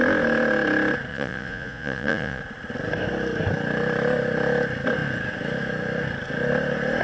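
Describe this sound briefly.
Dirt bike engine running under the rider, revving up and easing off over rough single-track trail.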